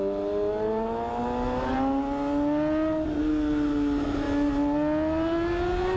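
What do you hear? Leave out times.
Kawasaki Ninja ZX-6R inline-four engine running under way as the bike gains speed.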